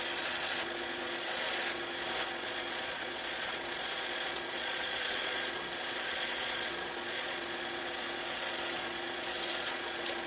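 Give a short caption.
A turning tool cutting into a large jacaranda bowl blank spinning on a wood lathe. A rough scraping of wood comes and goes in repeated bursts as the tool bites, over the lathe's steady hum.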